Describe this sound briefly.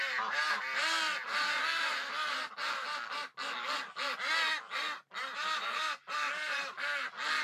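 Mixed flock of domestic ducks, white Pekins and mallard-coloured Rouens among them, quacking loudly all together, many overlapping calls without a pause.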